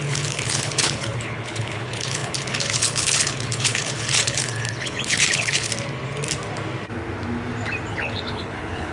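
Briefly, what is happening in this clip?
Parchment paper crinkling and crackling in irregular bursts as it is peeled off a sheet of sticky honey-cake dough.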